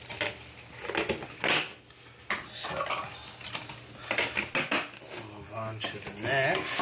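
Clear plastic tarantula enclosures (deli cups) handled and set down on a tile floor: a string of sharp plastic clicks and knocks.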